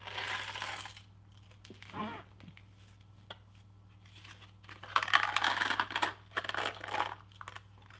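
A mouthful of Bertie Bott's Every Flavour Beans tipped out of their small cardboard box, a brief rattle at the start, then eating noises at the mouth: a short muffled throat sound about two seconds in, and a few seconds of crackling and crinkling from about five seconds in as he chews behind his hands and a paper napkin.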